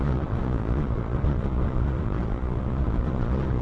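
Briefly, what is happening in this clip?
Loud, steady wind rush buffeting the microphone while riding a Honda Forza 350 scooter at about 70 mph behind its windscreen, with road and motor noise mixed in.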